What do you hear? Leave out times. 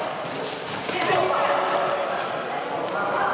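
Boxing training in a large hall.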